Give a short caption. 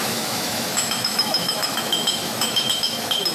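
Noodles and vegetables sizzling on a steaming teppanyaki steel griddle, with metal spatulas scraping and clicking on the steel as the food is stirred and tossed.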